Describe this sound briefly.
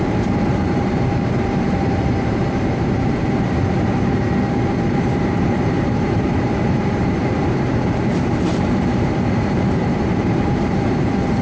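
Steady cabin noise inside a Boeing 787-9 airliner on its descent: the rush of air and the low hum of its Rolls-Royce Trent 1000 engines, with a faint steady whine that wavers slightly in pitch.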